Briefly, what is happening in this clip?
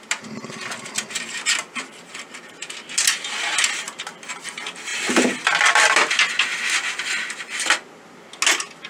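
Irregular clicks and light rattles of a small metal push-button switch and its wires being handled and fitted into a hole in a plastic PC case panel.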